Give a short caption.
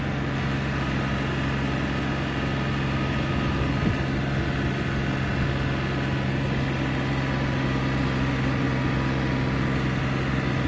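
Compact tractor's engine running at a steady working speed as its front loader bucket pushes snow, a constant low drone.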